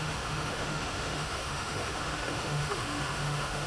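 Pond aerating fountain spraying, a steady rush of water falling back into the pond, with a low steady hum under it.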